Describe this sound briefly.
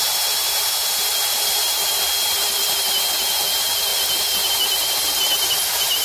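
Milwaukee 2804 FUEL drill, in drilling mode, running a 12.7 mm Diablo step drill bit through 4 mm steel channel.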